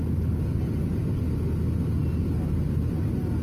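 Steady low rumble of a jet airliner's engines and rushing air, heard inside the passenger cabin during the climb after takeoff.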